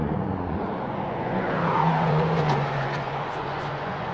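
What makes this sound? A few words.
car engine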